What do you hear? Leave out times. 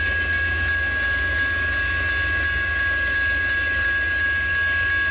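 Amtrak passenger train of Superliner bilevel cars rolling past as it pulls out, a steady rumble that grows slightly louder as it gains speed, with a steady high-pitched whine throughout.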